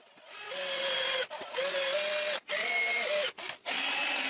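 A 14.4 V cordless drill/driver drives screws into nylon wall plugs in a concrete block. Its motor whines at a steady pitch and stops and starts several times.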